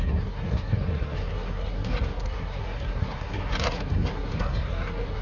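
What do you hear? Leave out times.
Lovol 504 tractor's diesel engine running steadily under load while pulling a plough, heard from on board.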